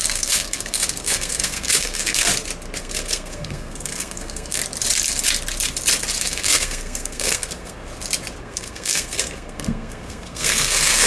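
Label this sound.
card pack wrapper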